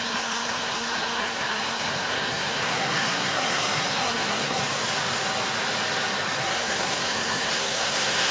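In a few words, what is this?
rain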